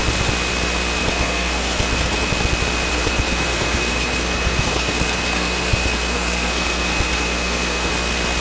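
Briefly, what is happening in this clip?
Loud, steady static hiss from an analog FPV video receiver.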